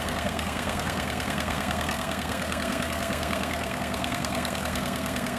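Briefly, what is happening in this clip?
Antique John Deere two-cylinder tractor engine running steadily under load with an even beat as it pulls a weight-transfer sled.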